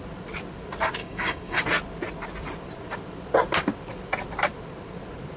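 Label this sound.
puzzle pieces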